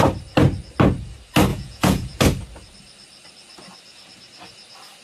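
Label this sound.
hammer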